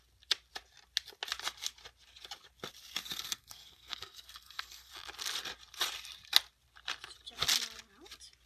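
A plastic packet of small children's stamps being crinkled and torn open by hand: irregular rustling with many sharp snaps of plastic, the loudest about six and a half and seven and a half seconds in.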